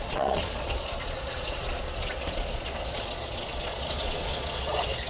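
Kitchen tap running into a stainless-steel sink over fish being rinsed in a plastic colander, with one short sharp knock under half a second in. The water cuts off just before the end.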